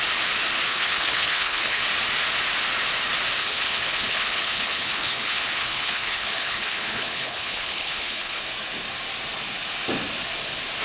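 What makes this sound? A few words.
steam locomotive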